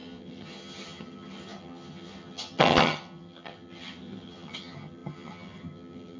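A cast-iron skillet set down on a counter with one loud clunk about two and a half seconds in, with a few lighter knocks of dishes around it.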